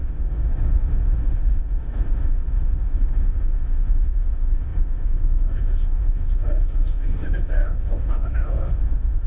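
Cabin noise of a 2002 Land Rover Defender 90 on the move: its Td5 five-cylinder turbodiesel runs steadily under a low, even drone of engine and road rumble, heard from inside the cab.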